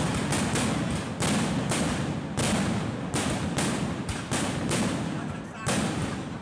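Fireworks display: a rapid barrage of aerial shells bursting overhead, loud sharp bangs about three a second, each trailing off briefly before the next.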